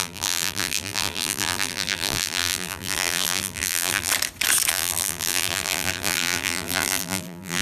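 Foil wrapper of a 2017 Panini Prestige football card pack crinkling as it is handled and torn open, with a sharp click about two and a half seconds in, the crackling thinning out near the end.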